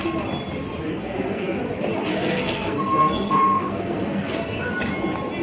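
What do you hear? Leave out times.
Busy metro station ambience: many people talking and walking, with the rolling rumble of a wheeled shopping trolley on the tiled floor, and a few louder swells along the way.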